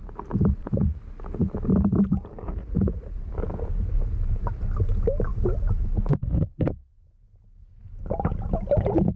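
Muffled water sloshing and gurgling heard from underwater, with irregular knocks, around a hooked arctic grayling being played at the surface. There is a brief lull about seven seconds in.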